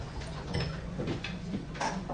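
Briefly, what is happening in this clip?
Scattered short scrapes and taps of drawing on paper.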